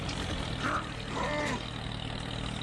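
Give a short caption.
Tractor engine running steadily at an even low idle. A few short, high-pitched, voice-like squeaks sound over it.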